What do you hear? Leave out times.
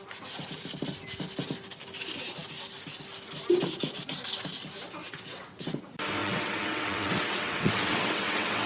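Sandpaper rubbed by hand along the edge of a wooden tabletop, a scratchy, uneven rubbing.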